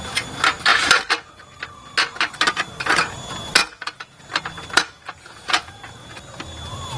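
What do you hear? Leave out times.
Aluminium slats of a roll-up camping table clacking and rattling as the top is unrolled and pressed down onto its folding metal frame: a string of sharp clicks and clatters, some in quick runs, with short gaps between.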